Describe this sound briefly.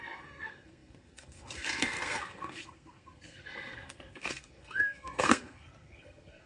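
Dry banana leaves and leaf sheaths crackling and snapping as they are pulled and cut from a banana plant with a knife.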